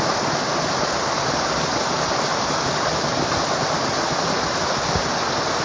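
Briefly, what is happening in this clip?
Small stream running steadily, a continuous rush of water.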